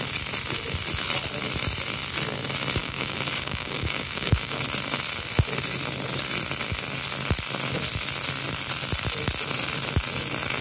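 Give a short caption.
MIG welding arc crackling and sizzling steadily as a bead is run on steel, a dense, even crackle without a break.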